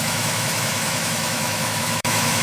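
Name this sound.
car engine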